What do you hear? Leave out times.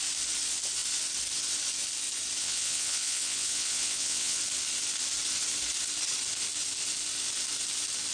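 Sesame-crusted tuna blocks sizzling steadily on a hot steel plancha as they are seared on each face for a rare tataki. Now and then a steel spatula scrapes the plate as the pieces are turned onto their sides.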